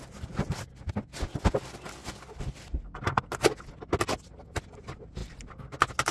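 Unboxing handling noise: plastic bag wrapping crinkling and cardboard being handled, then strips of packing tape peeled off the scanner, an irregular string of rustles and clicks.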